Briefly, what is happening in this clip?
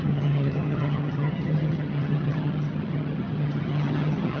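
Street traffic: motorbikes and cars passing on the road, a steady engine and tyre rumble.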